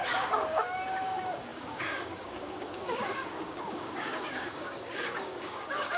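A large flock of meat chickens calling and clucking, many birds at once, with a longer drawn-out call about half a second in and a quick run of short clucks in the second half.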